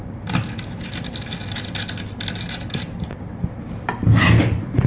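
Metal coupling nut of an 8-pin aviation connector being screwed by hand onto its socket: light metallic clicks and rubbing as the threads turn, with a louder handling bump about four seconds in and a sharp click just after.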